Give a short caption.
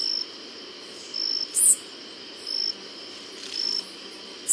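Forest ambience of insects and birds.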